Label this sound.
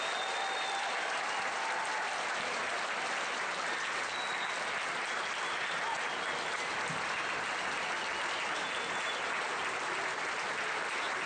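applause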